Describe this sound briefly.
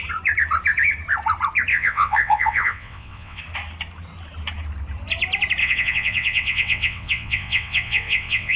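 White-rumped shama singing in rapid-fire 'tembakan' bursts.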